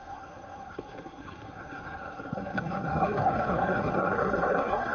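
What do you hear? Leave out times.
Open-circuit scuba breathing underwater.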